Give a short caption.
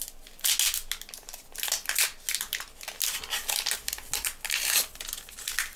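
Foil wrapper of a Pokémon card booster pack crinkling and being torn open by hand, in a run of short, sharp rustles.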